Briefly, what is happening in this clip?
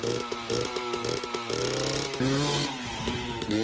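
An engine revving up and down again and again, its pitch rising and falling.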